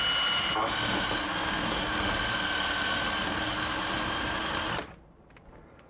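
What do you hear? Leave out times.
Cordless drill with a small bit clearing out the gasket channel of a PVC window frame.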